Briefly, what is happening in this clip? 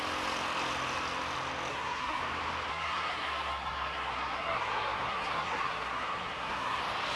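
Road traffic under a steady background drone, with several vehicles passing by as brief swells of tyre noise.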